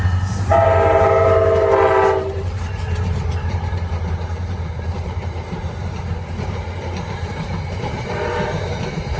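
NJ Transit commuter train's horn sounding one long chord of several notes for nearly two seconds as it nears a grade crossing. The locomotive and its multilevel coaches then rumble past steadily, wheels clicking over the rail joints.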